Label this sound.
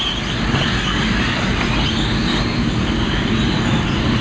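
RC cars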